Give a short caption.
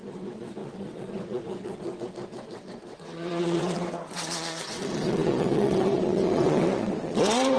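BMW V12 LMR's naturally aspirated V12 accelerating hard up the hill.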